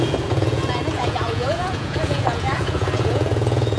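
Street motorbike traffic: a steady low engine hum, with faint voices in the background and a single click about two and a half seconds in.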